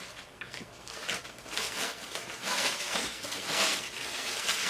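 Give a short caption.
Paper fast-food wrappers crinkling and rustling in irregular bursts as burgers and fries are unwrapped and handled.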